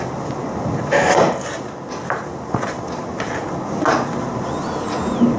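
Kitchen knife slicing radishes on a plastic cutting board: about six sharp, uneven knocks as the blade cuts through onto the board, the loudest about one and a half seconds in.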